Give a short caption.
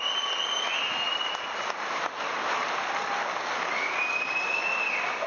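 Audience applauding steadily.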